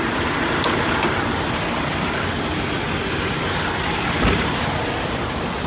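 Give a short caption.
Steady low rumble of idling trucks and road traffic.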